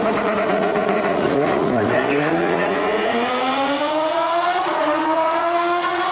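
Sport motorcycles launching down a drag strip. The engines hold high revs, dip about two seconds in, then climb steadily through the gears, with a gear change about five seconds in.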